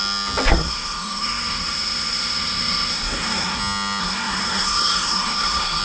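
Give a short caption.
Machine-room equipment of a 1942 Siemens elevator.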